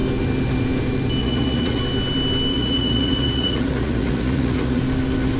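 Case IH 2144 combine running steadily under harvest load, a constant low machine hum. In the middle a high, thin steady tone sounds for about two seconds, and short high beeps begin near the end.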